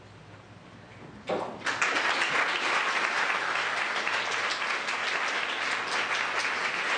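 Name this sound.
audience applause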